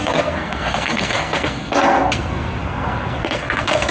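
A skateboard's tail pops on concrete as an ollie is attempted, followed by a string of sharp clacks of the deck and wheels hitting the concrete ledge and ground. The heavier knock comes about two seconds in, and a quick cluster of clacks comes near the end.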